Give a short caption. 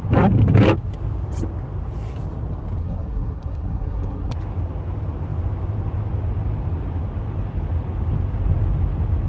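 Light outdoor hiss with a faint drone slowly falling in pitch.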